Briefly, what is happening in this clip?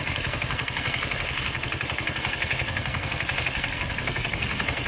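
Single-cylinder diesel engine of a Kamco walk-behind power tiller running steadily while it tills a field, with a fast, even firing beat.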